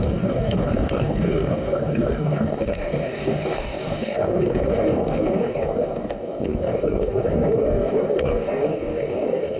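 Underwater sound picked up by a diving camera: a muffled, uneven low rush of water, with a few faint sharp clicks. A brighter hiss comes in around the middle and stops abruptly.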